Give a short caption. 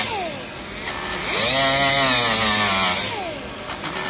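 Small right-angle grinder with an abrasive disc whining in about six bursts, its pitch dropping each time the disc bites into the painted steel rail and rising again as it eases off, grinding the paint back to bare metal.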